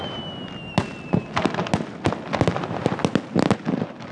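Aerial firework shells bursting: a quick run of sharp bangs and crackles, with a faint falling whistle over the first second and a half.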